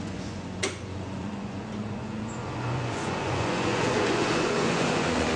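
Motorcycle engine running steadily, with one sharp click a little under a second in.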